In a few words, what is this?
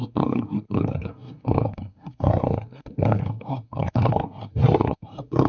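lion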